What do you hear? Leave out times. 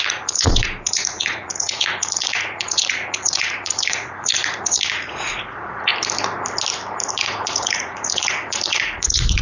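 Fast, wet mouth sounds close to a microphone.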